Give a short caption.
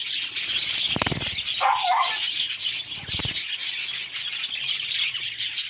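A flock of budgerigars chattering and warbling nonstop, with now and then a louder call standing out, and wings fluttering as birds bathe in wet grass. A few dull low thuds come through.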